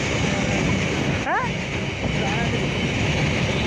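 Container freight train passing close by: the steady running noise of its wagons on the rails. A short rising call, like a voice, cuts across it about one and a half seconds in.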